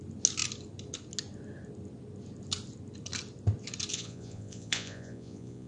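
Fidget cube's buttons and switches clicking in short irregular bursts as it is worked and waved about, about eight sharp clicks and brief clatters.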